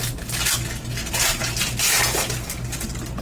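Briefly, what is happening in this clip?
Foil wrapper of a Panini Select basketball card pack crinkling in several quick bursts as it is torn open and the cards pulled out, over a low steady hum.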